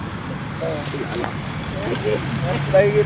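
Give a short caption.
People talking over outdoor background noise.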